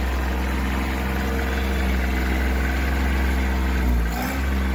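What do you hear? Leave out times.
Kubota B2441 mini tractor's three-cylinder diesel engine running steadily as the tractor is driven, an even low drone.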